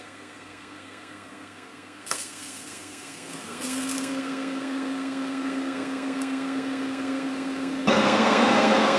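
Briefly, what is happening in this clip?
TIG welding arc on a steel vice handle.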